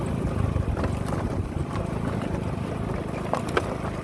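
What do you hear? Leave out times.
Small motorbike engine running at low speed over a bumpy dirt path, with wind buffeting the microphone and a few sharp knocks from the rough ground.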